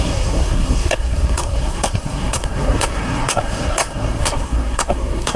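Hammer blows on a copper earth-mat frame for a lightning arrestor: about eleven sharp strikes, roughly two a second, starting about a second in.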